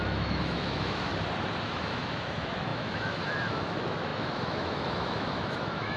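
Small waves washing onto a sandy beach: a steady, even rush of surf.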